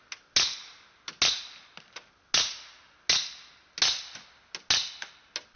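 Rapid suppressed shots from a 10mm Rock Island Armory 1911 pistol fitted with a SilencerCo Hybrid 46 suppressor, firing 200-grain full metal jacket. There are seven shots about a second apart, each a sharp crack with a short echoing tail, and fainter clicks fall between the shots.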